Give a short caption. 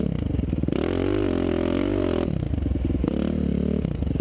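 2012 KTM 450 SX-F's single-cylinder four-stroke engine, heard from a helmet camera, revving up and down as the bike accelerates, shifts and slows around a motocross track.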